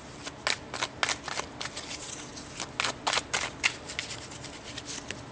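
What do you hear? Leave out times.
A tarot deck being shuffled by hand: a long run of irregular crisp flicks and taps as the cards slip against each other.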